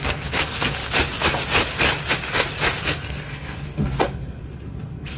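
Large plastic bag rustling and crinkling as it is handled: a quick, irregular run of crinkles that stops about four seconds in.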